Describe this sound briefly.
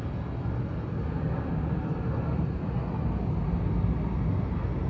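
Bombardier Global 6000 business jet's twin Rolls-Royce BR710 turbofans at climb power just after takeoff, a steady low rumble that grows slowly louder.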